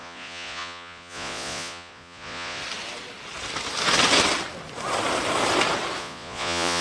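Ski edges carving turns on hard-packed snow: a scraping hiss with each turn, one surge after another. The surges are faint at first and much louder from about halfway through.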